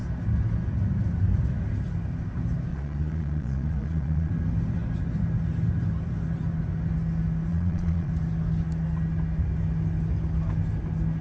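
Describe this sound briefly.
Cabin noise of a four-engined Airbus A340 taxiing after landing: a loud, low rumble with a steady hum, heard from inside the cabin.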